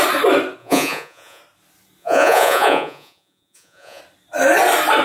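A man coughing in several harsh bouts: a double cough at the start, then single coughs about two and a half and five seconds in.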